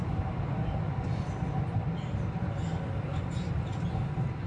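Beijing Subway Line 6 train heard from inside the carriage as it runs into a station: a steady low rumble of wheels and running gear with a faint steady whine above it.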